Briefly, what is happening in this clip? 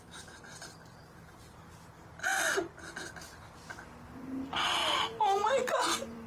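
A woman gasping and whimpering in distress.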